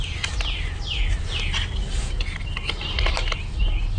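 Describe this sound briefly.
Scattered light clicks and knocks of a battery mini chainsaw's plastic cover and chain parts being handled and fitted.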